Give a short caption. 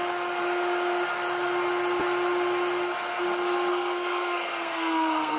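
CNC router spindle with a small straight bit spinning up with a rising whine, running steadily while it drills a locating hole at the 0,0 point in the wooden spoil board.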